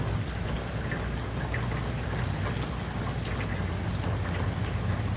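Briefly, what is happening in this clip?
Steady rain falling.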